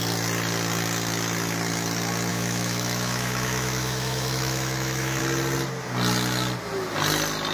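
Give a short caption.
Diesel tractor engine running at high, steady revs under heavy pulling load, front wheels lifted.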